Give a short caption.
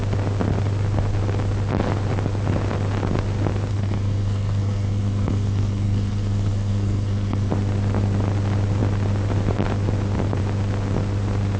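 Steady hiss and a low mains-type hum with scattered sharp clicks and pops, the surface noise of an old film soundtrack.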